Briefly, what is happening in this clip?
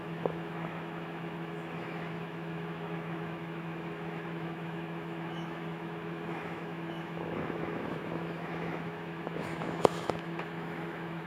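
Steady low electrical hum.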